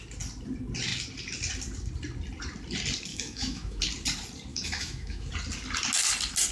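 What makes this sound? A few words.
plastic wrapper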